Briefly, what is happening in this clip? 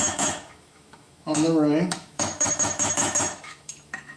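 Small hammer tapping a flathead chisel, metal on metal, in about six quick runs of rapid light strikes with a few lighter scattered taps between, driving a snap ring around its groove on an air pump's clutch hub to make sure it is fully seated.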